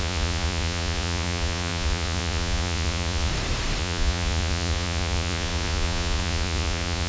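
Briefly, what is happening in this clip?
Steady, even rushing noise with a strong low rumble and no separate events.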